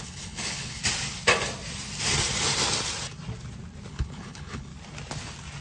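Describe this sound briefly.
Tissue paper rustling and crinkling as it is handled and stuffed into a gift bag, in several bursts.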